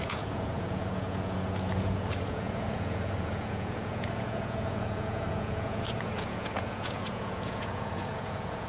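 2003 Mercedes-Benz E320's 3.2-litre inline-six engine idling steadily, with a few light clicks over it.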